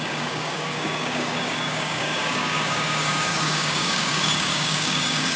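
N-scale model trains running on Kato Unitrack: a steady whirring hiss of small locomotive motors and wheels rolling, with a faint high whine, growing a little louder in the second half as a train comes close.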